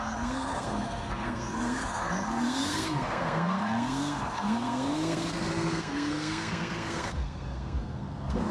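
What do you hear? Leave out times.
Drift cars' engines revving up and falling back again and again as they slide past, with tyres skidding and squealing.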